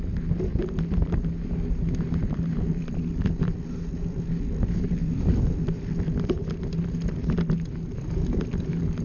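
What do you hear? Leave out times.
Mountain bike descending a dirt singletrack at speed: knobby tyres rolling over packed dirt and the bike rattling over bumps, with wind buffeting the camera microphone.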